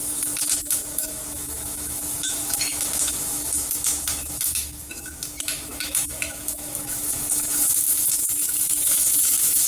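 Fennel seeds sizzling and crackling in a little hot oil in a nonstick frying pan, with sharp clicks and taps as garlic, ginger, coconut and sliced onion are tipped in from a steel plate. The sizzle grows denser and louder near the end, once the onion is in.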